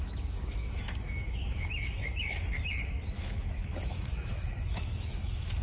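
A small bird gives a quick run of short chirps about one and a half to two and a half seconds in, over a steady low rumble. Faint rustles of footsteps in dry leaf litter come now and then.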